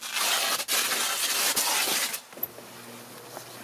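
Heavy canvas blackout cover rustling and crumpling as it is handled, loud and crackly for about two seconds, then giving way to a quieter low steady hum.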